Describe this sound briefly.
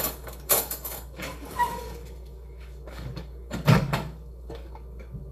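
Kitchen handling noises: scattered knocks and clicks.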